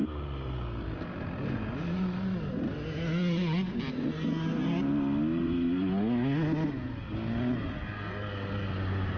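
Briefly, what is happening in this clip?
Two-stroke motocross bike's engine revving hard and easing off again and again, its pitch climbing and dropping with each throttle opening and gear change.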